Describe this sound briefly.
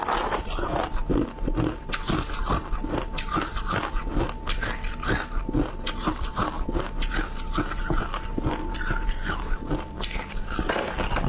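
Crushed ice being chewed and crunched close to a clip-on microphone, a dense, continuous run of crisp cracks and crackles. A few times a metal spoon scrapes and scoops through the ice in the plastic tub.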